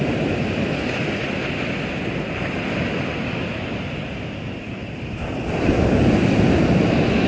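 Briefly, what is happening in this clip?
Small ocean waves breaking and washing up a flat sandy beach.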